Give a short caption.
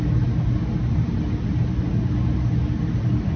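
Steady low mechanical hum with a few held low tones, unchanging throughout.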